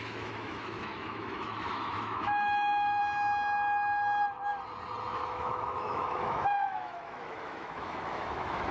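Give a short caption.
Vande Bharat Express sounding its horn again and again as it approaches at speed.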